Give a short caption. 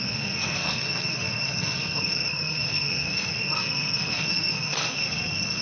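Insects droning steadily at a high, even pitch.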